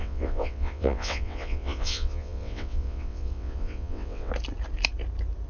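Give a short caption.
Close-miked eating of soft taro-paste filled sponge cakes: biting and chewing with many sharp, irregular mouth clicks, over a steady low hum.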